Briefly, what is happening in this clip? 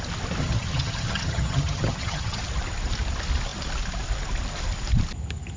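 Wind buffeting the microphone and water lapping against a bass boat's hull, an uneven rumble throughout. Scattered sharp knocks and clicks come from handling on the boat.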